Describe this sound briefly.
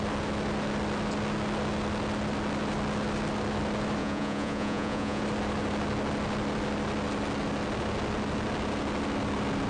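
Aircraft engine and propeller heard from a camera mounted on the unmanned ultralight.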